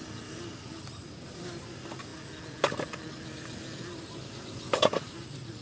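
Hands smoothing and patting a wet clay sculpture, with two short bursts of rubbing and slapping about two and a half and four and a half seconds in, over a faint steady buzzing.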